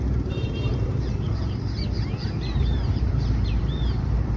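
Small birds chirping many times in quick succession over the steady low rumble of a passenger speedboat's Volvo Penta engine running on the river.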